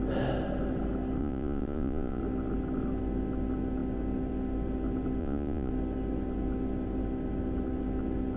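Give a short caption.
Steady droning hum made of several held tones.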